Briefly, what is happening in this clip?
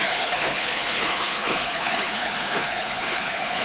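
LNER A4 three-cylinder steam locomotive 'Mallard' pulling away slowly.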